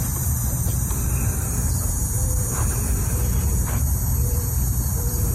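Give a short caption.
Cicadas droning steadily in a high, continuous buzz.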